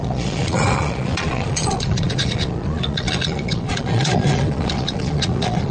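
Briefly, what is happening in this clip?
Scattered light metallic clicks and clinks as brake parts and tools are handled on a rear drum-brake assembly, with a few sharper ticks, over a faint steady low hum.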